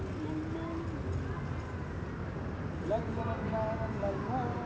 Soundscapes > Urban
Amb city street with people and traffic
Afternoon ambient street. People talking, cars and bycicles passing by.